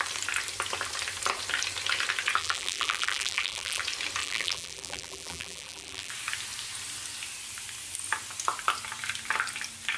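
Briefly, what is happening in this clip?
Panko-breaded pork cutlet shallow-frying in hot oil in a frying pan: a dense sizzle with crackles.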